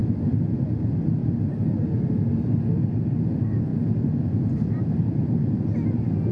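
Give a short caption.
Steady, loud cabin noise inside an airliner on its descent to landing: engines and air rushing past the fuselage, heard from a window seat, with faint voices of passengers underneath.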